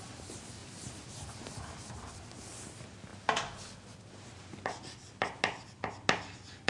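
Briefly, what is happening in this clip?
Chalk on a blackboard: a faint scratchy rubbing.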